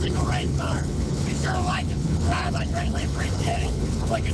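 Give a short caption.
Dirt Super Late Model race car's V8 engine running, heard through the in-car camera, its note wavering up and down as it idles and rolls at low speed.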